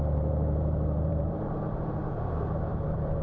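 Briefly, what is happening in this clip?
Motorcycle cruising at steady speed, its engine drone running evenly under wind and road noise.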